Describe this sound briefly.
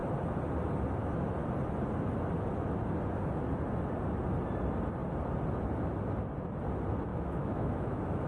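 Steady low rumble of vehicle or engine noise in a busy city ambience, with no distinct events standing out.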